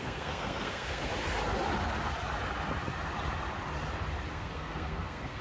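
Wind buffeting the microphone over the steady rush of road traffic, swelling briefly about one and a half seconds in.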